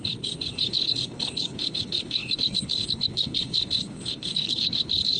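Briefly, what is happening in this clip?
Insects chirping.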